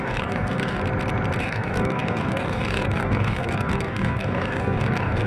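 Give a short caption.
Class 750 diesel locomotive's V12 engine running steadily under way, with wheels on rail, heard from the cab.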